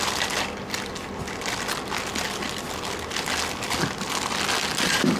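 A clear plastic parts bag being handled and pulled open, faintly crinkling, with a sharp, loud crackle of plastic about five seconds in and another near the end.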